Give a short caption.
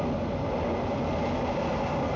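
JR West KiHa 120 single-car diesel railcar running along the line: engine and running-gear noise with several engine tones slowly sinking in pitch.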